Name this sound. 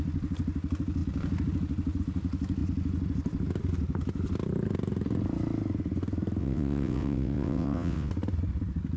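motorcycle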